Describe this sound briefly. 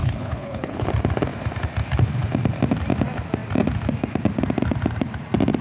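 Fireworks display.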